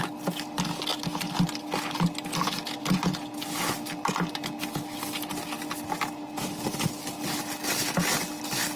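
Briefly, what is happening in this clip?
Bubble wrap crinkling and rustling in irregular sharp clicks as it is wrapped around small cardboard boxes, over a steady low hum.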